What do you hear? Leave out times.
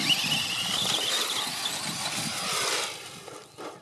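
Traxxas brushless RC truck driving over loose dirt.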